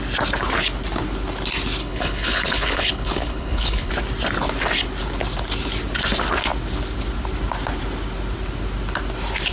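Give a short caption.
Pages of a photo book being turned one after another, with short, irregular paper rustles and flaps at each turn.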